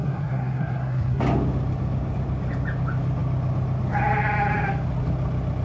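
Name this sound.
cattle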